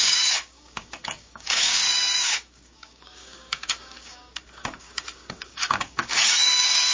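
Cordless drill-driver motor whirring in three short runs of under a second each, each spinning up quickly to a steady whine, as it backs out the screws of a hammer drill's rear motor cover. Light clicks from the bit and handling come between the runs.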